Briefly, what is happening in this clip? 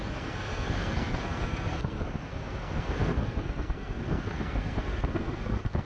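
Riding a scooter: wind rushing over the camera's microphone, mixed with the scooter's engine and the tyres on cobblestones, with many small knocks.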